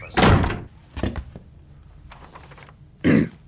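A door slams shut about two-thirds of half a second in, followed by a smaller knock about a second later. Another short, sharp sound comes near the end.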